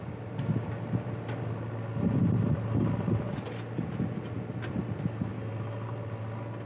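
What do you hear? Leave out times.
JCB backhoe loader's diesel engine running steadily while the backhoe bucket digs at a big tree's roots.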